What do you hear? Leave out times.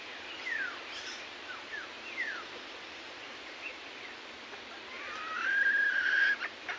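Wild forest birds calling.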